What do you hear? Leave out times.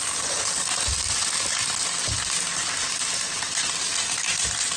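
Raw chicken drumsticks sizzling as they are laid into hot oil in a frying pan, with scattered crackling spits.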